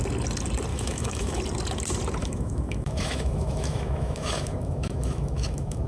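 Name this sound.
water pouring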